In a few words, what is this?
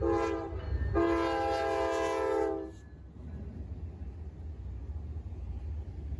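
train horn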